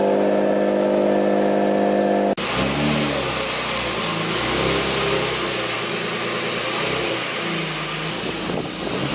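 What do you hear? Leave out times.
Nissan 350Z's 3.5-litre V6 just started, running at a fast idle through an aftermarket exhaust with a burnt-titanium tip.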